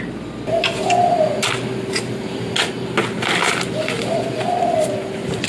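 A dove cooing twice, each call about a second long. Scattered light clicks and knocks come from a sanding block and tools being handled in a cardboard box.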